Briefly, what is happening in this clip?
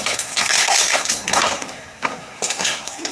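Plastic packaging crinkling and crackling as it is handled and pulled open in bursts.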